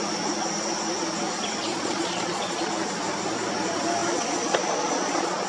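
Insects, such as crickets, trilling steadily at a high pitch in quiet bush, with a single sharp click a little before the end.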